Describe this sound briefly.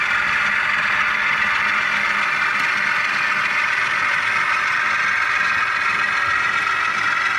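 HO-scale model train, a diesel locomotive hauling double-stack container cars, running along the track.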